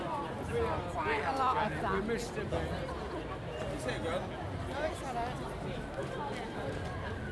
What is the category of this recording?
Soundscapes > Urban